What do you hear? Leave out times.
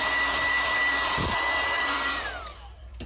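Light scratching and clicking of a small metal tool on an opened smartphone's frame.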